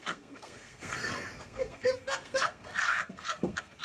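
People laughing hard and hollering in irregular bursts, loudest through the middle of the stretch.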